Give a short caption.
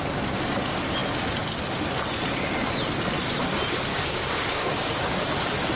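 Spring water running steadily from a pipe spout and splashing below.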